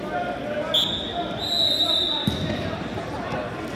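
A shrill whistle: a short blast, then a longer one lasting over a second, over crowd chatter in a gym hall. There is a thump partway through.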